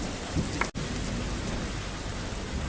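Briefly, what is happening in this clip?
Steady rain falling through a thunderstorm, with low rolls of thunder rising and fading.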